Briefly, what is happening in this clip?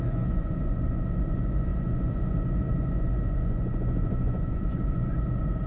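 Helicopter running with an unchanging, loud low rumble, and a few constant high whining tones over it.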